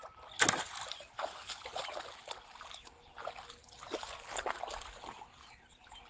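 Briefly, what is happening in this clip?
Shallow muddy water splashing and sloshing as a person wades and drags a long bamboo pole through it.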